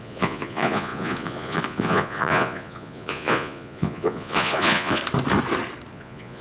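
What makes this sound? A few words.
plastic wrap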